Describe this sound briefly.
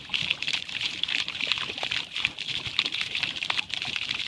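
Water from a fire-and-water fountain trickling and splashing steadily, with many small splashes and crackles.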